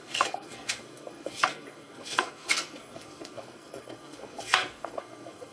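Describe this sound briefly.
Chef's knife slicing a red bell pepper into julienne strips, the blade knocking on the cutting board in irregular sharp taps.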